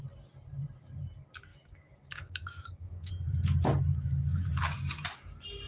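Handling noise of a small loudspeaker and its wires being moved about on a workbench: scattered light clicks and knocks, with a low rubbing rumble and a few sharper knocks in the second half.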